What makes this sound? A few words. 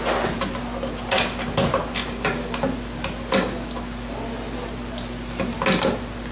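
electrical box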